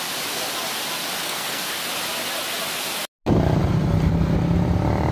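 Waterfall rushing, a dense steady hiss of falling water. About three seconds in it cuts off abruptly, and a motorcycle engine takes over, running steadily as it rides along.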